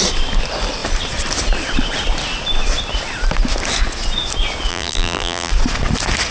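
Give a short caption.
Footsteps walking along a grass path, an irregular run of soft crunches and rustles.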